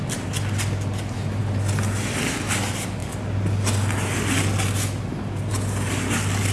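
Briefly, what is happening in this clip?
Bluefin tuna skin being peeled off the flesh by hand and blade: repeated short rasping, scraping and tearing sounds, over a low steady hum.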